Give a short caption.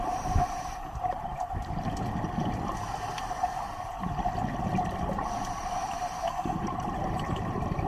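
Underwater sound of a scuba diver's breathing.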